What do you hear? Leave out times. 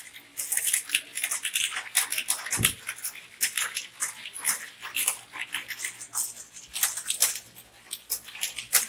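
Many computer keyboards being typed on at once: a dense, fast, uneven clatter of key clicks.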